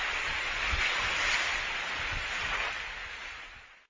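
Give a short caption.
A steady rushing noise like breaking surf.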